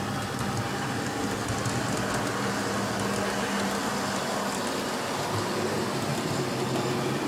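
OO gauge model trains running on the layout: a steady electric-motor whir and wheel rumble on the track, with light irregular ticks.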